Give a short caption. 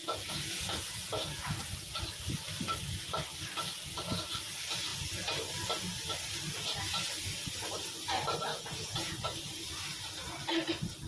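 Chopped chilies and shallots sizzling in oil in a wok while a metal spatula stirs and scrapes through them, with frequent clicks of the spatula against the pan.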